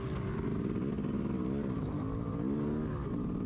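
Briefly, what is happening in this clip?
Yamaha YZ250 two-stroke motocross engine under hard riding, its pitch climbing and dropping again and again as the throttle is worked and gears change.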